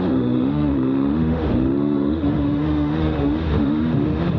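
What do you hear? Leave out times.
Dirt bike engine heard close up while it is ridden hard round a motocross track, the revs constantly climbing and falling back through throttle changes and gear shifts.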